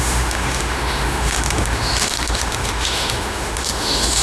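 A mandarin being peeled by hand: faint, scattered soft clicks and tearing of the rind over a low steady rumble.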